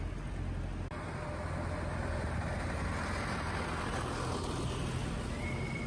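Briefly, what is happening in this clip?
Diesel tractor engines running as a convoy of tractors drives past.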